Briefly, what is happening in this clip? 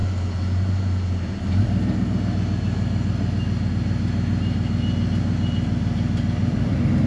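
Rock buggy engine running under load as it crawls up a steep rock face.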